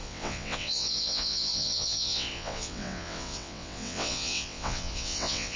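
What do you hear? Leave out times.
Nightingale singing.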